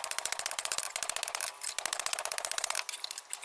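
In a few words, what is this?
hammer on anvil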